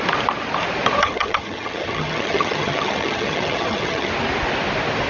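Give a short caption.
Creek water flowing steadily.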